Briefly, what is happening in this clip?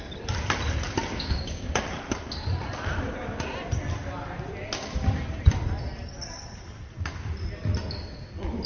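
Badminton play on a wooden gym court.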